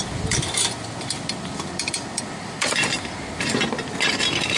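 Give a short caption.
Steel poker rod stirring the coal fire in a small live steam locomotive's firebox: light metallic clicks and clinks against the firebox door and grate.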